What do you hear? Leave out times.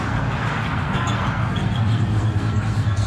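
Outdoor ambience.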